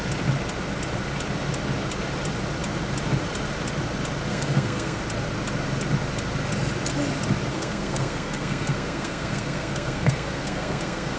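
Steady low rumble of a car's engine and tyres on a wet road, heard from inside the cabin, with scattered short taps.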